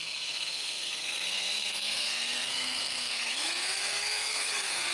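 Corded electric drill running a grinding bit in the port of a Suzuki Tornado 118cc two-stroke cylinder, porting it by hand. The drill's motor whine climbs in pitch, peaks about four seconds in and drops near the end, over a steady high grinding hiss of the bit on the metal.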